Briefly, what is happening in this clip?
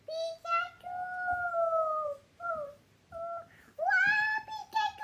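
A child singing in a high voice.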